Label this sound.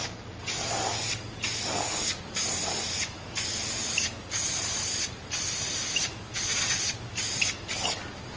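spray can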